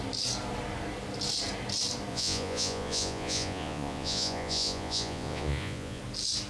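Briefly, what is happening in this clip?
Stainless Henckels Friodur straight razor scraping through lathered beard stubble on the neck in short strokes. The strokes come in quick runs of two to four with brief pauses between, during a with-the-grain pass.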